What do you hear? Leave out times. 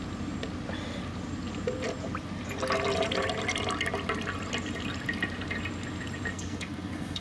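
Cooking oil poured from a plastic jug into a wide aluminium kadai, trickling and splashing into the oil already pooled in the pan.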